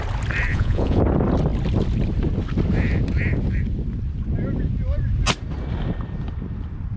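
A single shotgun shot about five and a half seconds in, fired at a flock of teal passing overhead. Wind buffets the microphone throughout.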